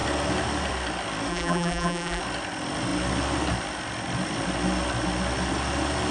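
1990s 30 hp Evinrude two-stroke outboard running cold, missing a bit: the uneven running of its lean condition, the 'lean sneeze'. Its level dips briefly about halfway through.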